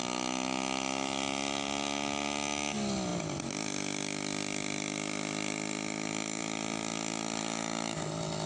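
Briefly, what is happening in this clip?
Motorcycle engine running on the road, its pitch falling and rising with throttle changes.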